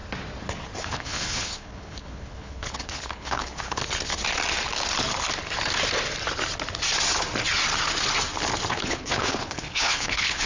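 Paper rustling and crinkling as an envelope and a folded handwritten letter are opened and handled. It is sparse at first and becomes a busy run of crackly rustles from about three and a half seconds in.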